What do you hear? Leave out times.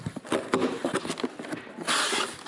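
A taped cardboard shipping case being pulled open by hand: a string of knocks, clicks and rustles from the cardboard flaps and packing tape.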